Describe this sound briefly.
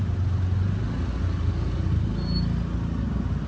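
Small motor scooter engines running at low speed in slow, jammed traffic, heard from the back of a moving scooter: a steady low engine hum.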